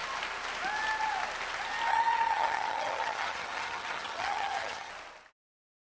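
Audience applauding, with several high cheers that rise and fall in pitch, cutting off abruptly about five seconds in.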